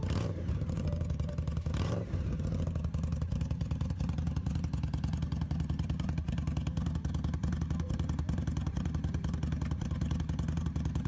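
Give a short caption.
Indian Scout Bobber's liquid-cooled V-twin engine idling steadily through its twin exhaust silencers.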